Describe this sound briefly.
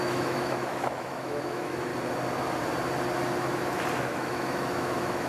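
Viper VMC 2100 CNC vertical machining center running under power: a steady mechanical hum with a thin high whine held over it.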